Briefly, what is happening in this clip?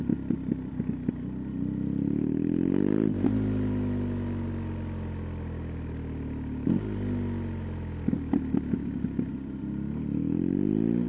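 2020 BMW R 1250 GS's boxer-twin engine through an SC Project titanium slip-on exhaust, accelerating and easing off through the gears, the revs rising and falling again and again.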